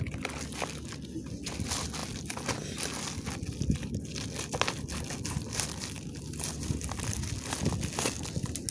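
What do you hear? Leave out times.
Plastic mailer bag crinkling and rustling as it is handled and turned over by hand, with irregular crackles throughout.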